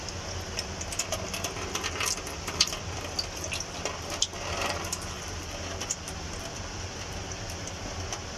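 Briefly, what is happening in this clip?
Used automatic transmission fluid from a Ford 10R80 10-speed gearbox trickling and dripping into a drain basin, faint, with many small scattered drip ticks over a low steady hum.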